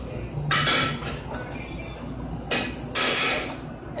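Spatula stirring butter in a metal frying pan, in two bursts of scraping about two seconds apart.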